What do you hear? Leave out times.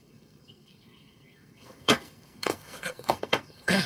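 Scattered short, sharp taps and knocks in an irregular pattern.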